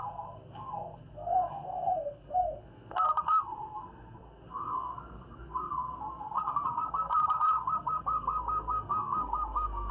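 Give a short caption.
Zebra doves (perkutut) cooing: repeated staccato coos and fast runs of short notes, with more than one bird calling over another at times.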